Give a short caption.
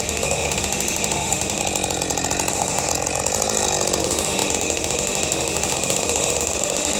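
Gas chainsaw running at low speed.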